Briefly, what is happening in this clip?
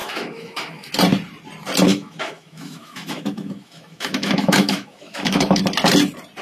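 Irregular clicks, knocks and rustles of hands handling wires and insulated spade connectors against the sheet-metal casing and circuit boards of an opened inverter welding machine.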